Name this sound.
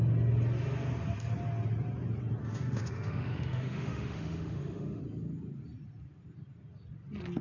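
vehicle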